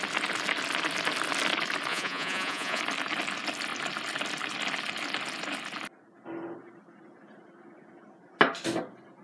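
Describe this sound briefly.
Leftover rice frying in a pan with soy sauce and sesame oil.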